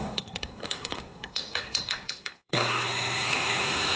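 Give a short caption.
A few sharp clicks and taps.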